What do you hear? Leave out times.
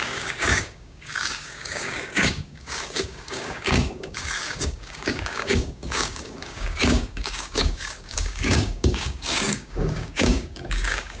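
Glossy slime with glitter and bits mixed in being squished, folded and stretched by hand in a glass dish, giving a continuous run of irregular sticky pops, clicks and crackles.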